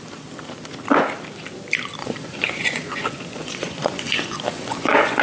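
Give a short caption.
Close-miked mouth sounds of a woman chewing an oyster: scattered soft wet smacks and clicks.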